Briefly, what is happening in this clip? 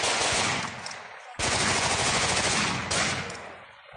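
Gunfire: a string of quick, uneven single shots.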